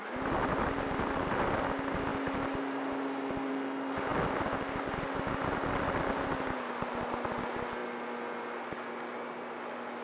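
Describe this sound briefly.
Electric motor and propeller of a Durafly Tundra RC plane heard from a camera mounted on the plane.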